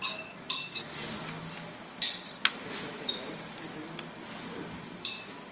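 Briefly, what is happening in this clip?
Blender jar and utensil clinking and knocking against small ceramic bowls as the jar is emptied: about nine irregular sharp clinks with a short ring.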